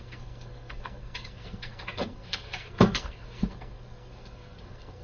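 Scattered light clicks and knocks of objects being handled, with one sharp thump a little under three seconds in and a smaller knock just after, over a steady low hum.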